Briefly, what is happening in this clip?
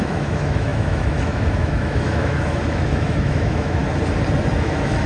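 Flybridge motor yacht's engines running as it cruises slowly past, a steady low rumble.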